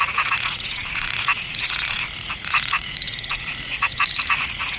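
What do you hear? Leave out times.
Chorus of Microhyla pulchra narrow-mouthed frogs calling, many overlapping trains of rapid pulses. A steady high-pitched hiss runs beneath them.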